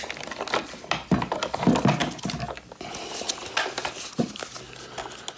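Gloved hands handling the plastic parts and hose of a Vax Blade cordless vacuum: scattered small clicks and knocks of plastic with short rustles.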